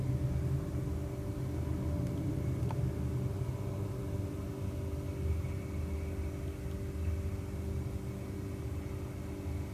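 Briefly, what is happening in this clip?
A Boeing 737-500's CFM56 turbofan engines at takeoff power as the jet rolls for takeoff: a deep rumble with steady engine tones, fading gradually as the aircraft draws away.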